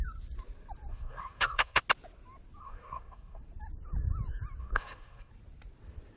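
Many short, squeaky animal calls in quick succession, with four sharp clicks close together about one and a half seconds in, over a low rumble.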